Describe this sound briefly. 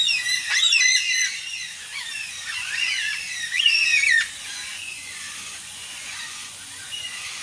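Carnaby's black-cockatoos calling.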